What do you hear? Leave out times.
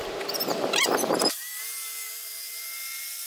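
A few handling clicks and knocks.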